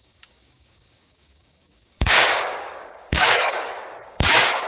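Three rifle shots about a second apart, each followed by a fading echo.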